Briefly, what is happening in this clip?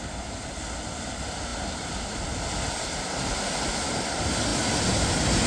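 A car driving through deep floodwater, its tyres and body pushing a wash of water, growing louder as it comes close and passes.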